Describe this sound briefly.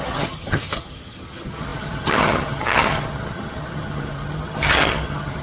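Kitchen clatter.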